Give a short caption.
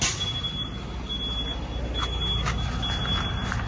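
Semi-truck diesel engines idling with a steady low rumble, under a high beep repeating at an even pace, typical of a backup alarm.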